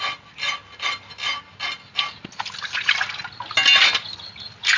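A knife scraping the scales off a wet whole fish, in short strokes about two or three a second. It turns into rougher, denser scraping with a sharp loud stroke about four seconds in.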